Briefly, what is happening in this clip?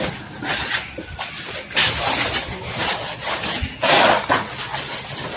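Long-handled paint roller rolling wet white waterproofing coating onto a concrete roof: a series of soft swishes.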